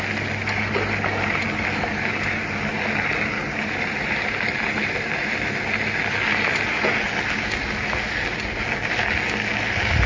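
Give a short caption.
Bicycle riding along a trail: a steady hiss of tyres rolling, with scattered small ticks and a faint low hum for much of the time.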